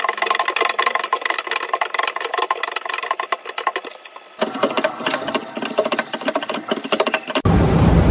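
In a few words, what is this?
keyboard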